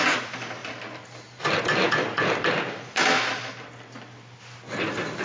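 Stainless steel chinois strainer and saucepan clanking against metal on the stovetop as the strainer is set up for straining the sauce: four separate clanks, each dying away quickly.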